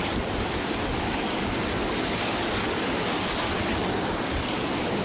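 Whitewater rapid rushing and churning around an inflatable raft as it runs through, heard up close from the raft, with wind on the microphone. The rush grows loud right at the start and then holds steady.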